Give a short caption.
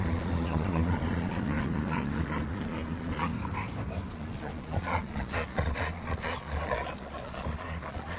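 American bully dogs panting as they wrestle and tussle together in play.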